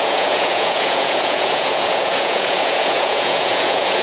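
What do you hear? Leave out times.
A waterfall running steadily: an even, unbroken rush of water.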